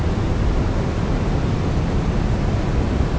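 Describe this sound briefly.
Steady, even rushing noise, heaviest in the low end, from an ambient noise layer in a multitrack mix.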